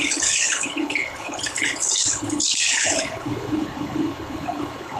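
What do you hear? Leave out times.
Water splashing in a plastic bucket as a wet cloth is dipped and wrung out. Several short splashes.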